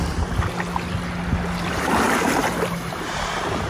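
Small, gentle waves lapping and washing up onto a sandy beach at the water's edge, with a faint steady low hum underneath.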